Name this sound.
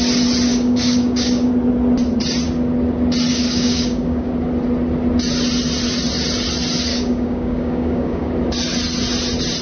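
spray gun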